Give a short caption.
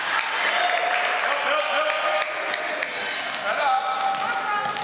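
Voices of a basketball crowd and players shouting in a gym, with a basketball bouncing on the hardwood court.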